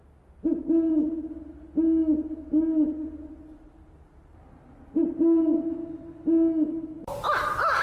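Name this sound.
owl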